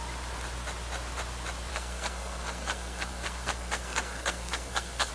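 Bristle brush dabbing and tapping oil paint onto a stretched canvas: a run of soft quick taps, sparse at first and then about three or four a second, over a faint steady hum.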